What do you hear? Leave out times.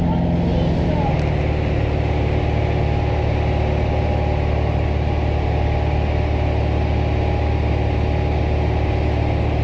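Engine of a small single-engine jump plane droning loudly and steadily, heard inside the cabin.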